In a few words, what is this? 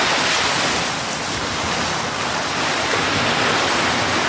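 ocean waves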